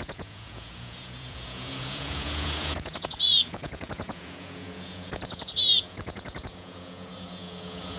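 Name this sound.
chickadee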